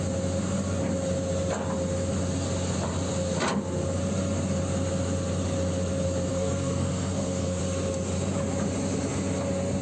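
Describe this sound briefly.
Huina 1594 RC excavator travelling on its tracks: a steady electric motor and gearbox drone with a constant high whine, and a few scattered clicks from the tracks.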